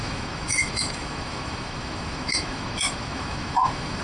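About five faint, short clicks and ticks, spaced unevenly, over low steady room hiss.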